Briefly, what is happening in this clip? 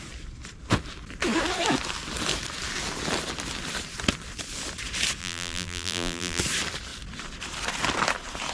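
Rustling, crinkling and scraping of gear being handled and of movement on the forest floor, with irregular short scuffs and steps.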